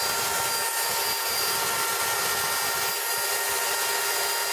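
Craftsman electric chainsaw running free at full speed, not cutting: a steady, even motor whine with the chain spinning on the bar. It is a test run of a housing rebuilt with glue.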